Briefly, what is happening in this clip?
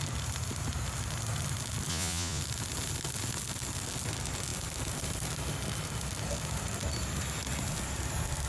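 Handheld gas torch flame running with a steady low rush, while dry shimpaku juniper foliage burns and crackles in scattered snaps.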